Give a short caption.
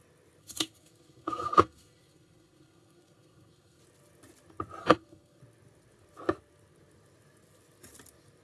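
A few short knocks and scrapes, one of them slightly longer, from a silicone spatula working chopped walnuts against a ceramic cake plate, with a rustle of parchment paper.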